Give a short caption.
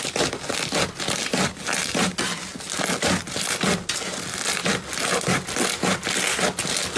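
Slime being poked, pressed and squeezed by hand, giving dense crackling and popping clicks.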